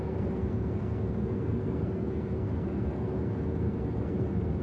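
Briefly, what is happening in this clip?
BMC Belde 220-CB bus's Cummins C220-20 straight-six diesel running steadily.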